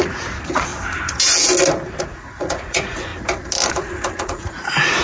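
Zip tie being pulled tight through its ratchet, among small clicks and knocks of handling. The loudest zip comes about one and a half seconds in, with a shorter one about three and a half seconds in.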